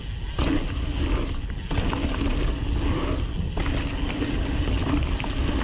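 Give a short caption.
Trek Fuel full-suspension mountain bike riding fast down a dirt singletrack, heard through a small action camera: loud, steady wind rumble on the microphone mixed with tyre noise on the dirt and the bike rattling, broken by a few brief lulls.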